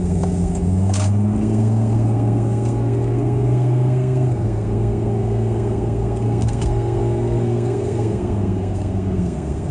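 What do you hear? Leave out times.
Car engine and road noise heard from inside the cabin while driving.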